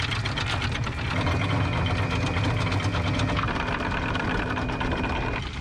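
Electric anchor windlass motor running steadily as it pays out anchor chain, over the boat's engine idling; the windlass cuts off suddenly about five and a half seconds in.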